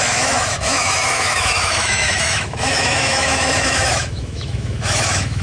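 Small electric motors of a radio-controlled tracked rig whirring in spells as it turns and moves, a high, drill-like whir that stops and starts again four times.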